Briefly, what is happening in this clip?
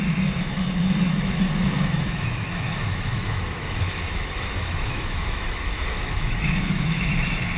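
Wind buffeting a pole-mounted action camera's microphone, over the steady noise of longboard wheels rolling on asphalt.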